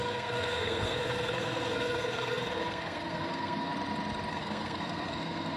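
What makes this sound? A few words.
milling machine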